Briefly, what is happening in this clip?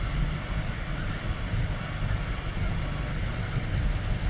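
A 3D printer running a print: a steady low hum with the even whine of the blower fan on the print head, and faint shifting motor tones as the head and bed move.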